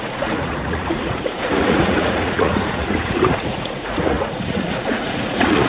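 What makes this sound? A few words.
wind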